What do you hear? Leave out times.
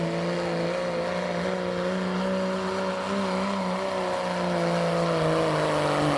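Turbocharged diesel engine of a Ford Super Duty pickup pulling a sled at full throttle, its note sinking slowly as it loads down.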